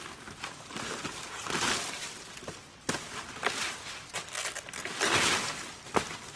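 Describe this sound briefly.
Large fan-palm fronds rustling and crackling as they are pulled through and laid out by hand, in irregular bursts with occasional sharp snaps.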